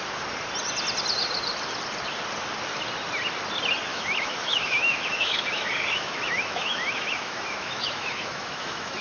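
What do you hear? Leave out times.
Outdoor nature ambience: the steady rush of a river, with small birds chirping and trilling over it throughout.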